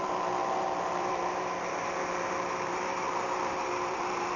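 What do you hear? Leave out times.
A steady mechanical drone with a few faint held tones that fade in and out.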